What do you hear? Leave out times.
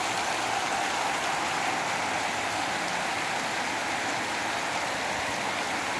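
Heavy rain pouring steadily onto a cobblestone street and pavement: an even, unbroken rush of falling water.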